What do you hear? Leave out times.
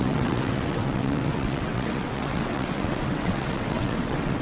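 Rushing water and wind on the microphone as a motor yacht runs past at speed throwing a big wake.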